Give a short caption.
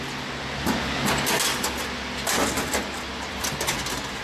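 About a dozen sharp knocks and clunks at irregular spacing over a steady low hum.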